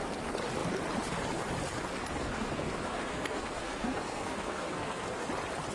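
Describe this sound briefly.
River rapids rushing steadily around a moving canoe, loud and close.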